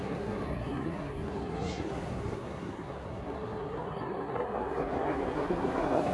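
Ocean waves breaking and the water rolling back down a rocky shore, a steady wash that swells to its loudest about two-thirds of the way through and then eases.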